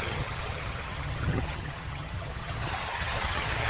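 Small, gentle waves lapping and washing on a sandy shoreline, with one low thump about one and a half seconds in.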